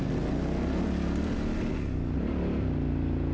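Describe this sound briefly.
Honda CRF1100 Africa Twin's parallel-twin engine running under load, its revs rising and falling repeatedly as the bike is ridden off-road.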